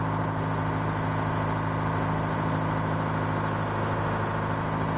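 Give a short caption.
The sawmill's old power-unit engine, just started, running steadily.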